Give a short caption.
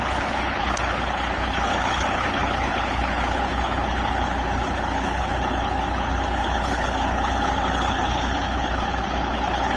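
Diesel engine of a 2015 Freightliner Coronado truck tractor idling with a steady low rumble.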